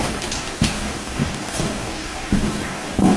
caprauna, fereira, water & steps in tunnel
soundmap international: social ambiences/ listen to the people in & outdoor topographic field recordings